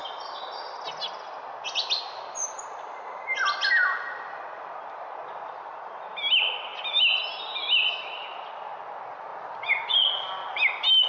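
Small birds chirping in short repeated phrases, loudest in clusters of quick notes about six to eight seconds in and again near the end, over a steady even hiss.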